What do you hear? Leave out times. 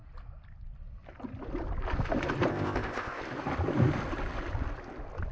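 Water splashing and sloshing in two long stretches.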